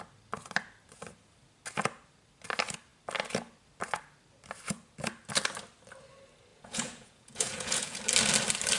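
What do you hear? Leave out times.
Fingernails scratching and tapping a plastic stand-up refill pouch of liquid hand soap, in quick, irregular strokes.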